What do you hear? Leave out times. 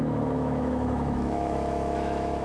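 BMW M3 G80 Competition's twin-turbo straight-six running through a Milltek aftermarket exhaust, just after start-up.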